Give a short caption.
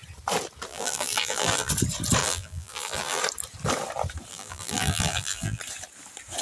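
Footsteps scuffing and crunching on dry, stony ground, with irregular rustles and small knocks as someone moves about among the rocks and bends down.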